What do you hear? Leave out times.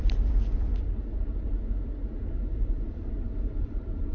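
Inside a moving car's cabin: a steady low rumble of engine and tyres on a wet road, with a hiss of road noise over it. It grows louder and softer a few times.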